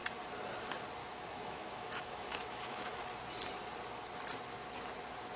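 Small plastic and metal clicks and light scratches as a model train truck is pulled apart by hand: faint, scattered ticks with a brief cluster near the middle.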